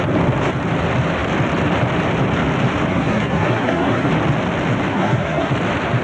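Steady rumble and hiss of a vehicle driving along a wet gravel road, heard from inside the cab.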